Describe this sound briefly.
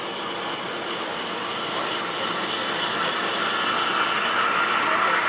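Espresso machine steam wand steaming milk in a stainless steel pitcher.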